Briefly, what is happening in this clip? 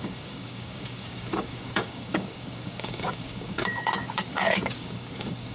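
Scattered sharp clicks and knocks of small dishes and gear being handled.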